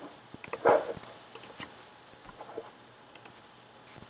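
A few faint computer mouse clicks, spaced a second or two apart, against near silence.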